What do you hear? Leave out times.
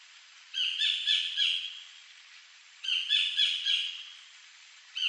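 Collared kingfisher calling.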